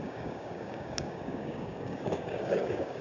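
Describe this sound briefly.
Sea washing against a rocky shore, a steady rush of water with a few swells.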